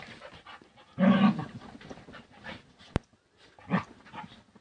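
A Yorkshire terrier puppy and a Norwegian elkhound play-fighting, with a loud burst of dog vocalising about a second in and a shorter one near four seconds. A single sharp click comes just after three seconds.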